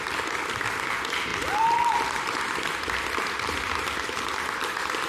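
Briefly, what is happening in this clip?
Audience applauding steadily in a concert hall.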